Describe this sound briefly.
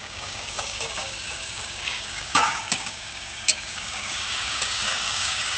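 Chicken and potatoes sizzling as they fry in masala in an iron karahi, with a few sharp clicks of the spatula against the pan and a steady low rumble underneath.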